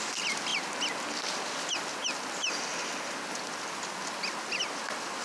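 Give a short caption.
Two-day-old Cayuga ducklings peeping.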